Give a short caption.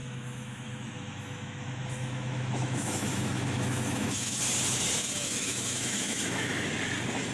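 Green Line Express passenger train, hauled by a Pakistan Railways diesel locomotive, passing close.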